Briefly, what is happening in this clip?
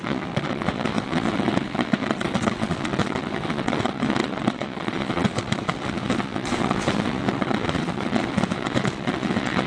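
Fireworks finale: a dense barrage of aerial shells bursting, with bangs and crackling running into one another over a continuous rumble.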